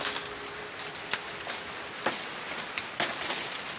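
Machete chopping branches: four sharp strokes roughly a second apart, the loudest about three seconds in.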